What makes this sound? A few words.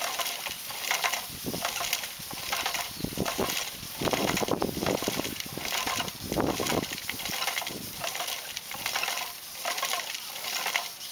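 sanding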